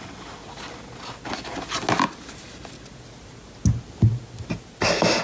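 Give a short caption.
Handling noises as a smartphone and its plastic accessories are unboxed on a table: short rustles and scrapes, a few sharp clicks and a couple of dull knocks, coming in scattered bunches with quiet gaps between them.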